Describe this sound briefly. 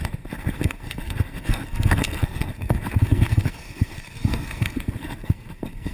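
Mountain bike rattling down a rough dirt trail.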